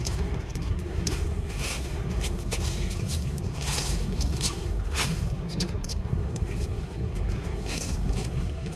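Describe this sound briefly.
Irregular crackling and rustling of dry pine needles and leaf litter as a knife blade scrapes and pushes through it.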